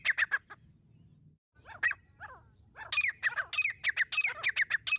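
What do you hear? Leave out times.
Grey francolin calling.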